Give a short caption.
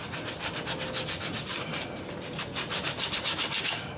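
Sandpaper rubbed by hand along the edge of a homemade water-cooled Briggs & Stratton engine casting, in quick back-and-forth rasping strokes, rounding off the edge.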